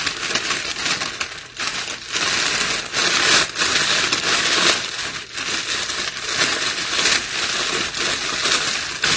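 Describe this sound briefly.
Close crinkling and rustling of a white delivery bag as it is handled and pulled open, with irregular crackles throughout.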